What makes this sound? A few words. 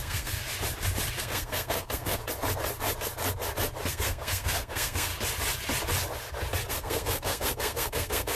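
shoe brush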